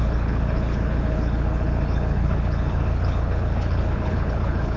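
Narrowboat's diesel engine running steadily while cruising, an even low hum.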